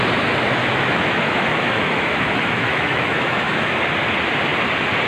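Rocky mountain stream rushing over boulders and small cascades, a steady, even rush of water.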